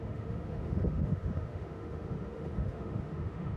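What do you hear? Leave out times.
Ride in an open-sided cart on a paved road.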